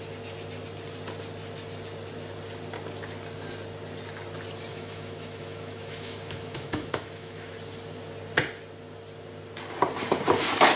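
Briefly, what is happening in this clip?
Hand-turned salt and pepper mill grinding.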